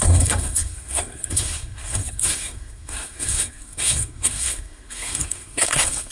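Shoe scraping and crunching dirt and pine needles across a rusted steel pickup bed floor, a run of short rasping scuffs, with a sharp knock just after the start and the loudest knock about five and a half seconds in.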